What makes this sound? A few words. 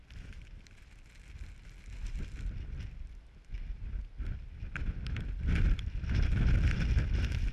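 wind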